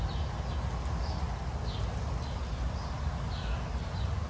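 Outdoor ambience: a steady low rumble with faint, short bird chirps about five times.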